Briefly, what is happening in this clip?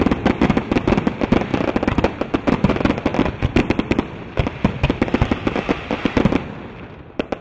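Fireworks display: dense, rapid crackling and popping of bursting aerial shells and crackling stars.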